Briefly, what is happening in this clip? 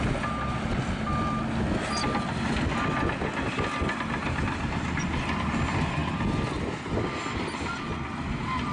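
Heavy earthmoving machinery running steadily, with a reversing alarm beeping in an even series.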